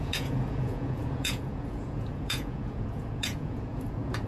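A metal spoon clinking against a ceramic plate while mixing seasoned raw chicken pieces: about six sharp clinks, roughly one a second.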